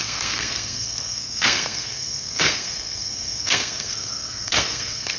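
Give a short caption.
Steady shrill drone of a forest insect chorus.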